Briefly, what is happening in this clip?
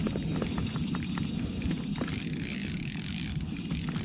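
Spinning reel being cranked to bring in a crappie, a steady fine clicking and whirring of the reel's gears.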